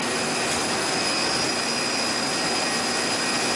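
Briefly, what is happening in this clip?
Steady machine-shop background noise: a constant even rush with a faint high steady tone, no distinct events.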